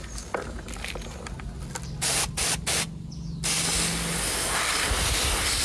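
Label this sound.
scraping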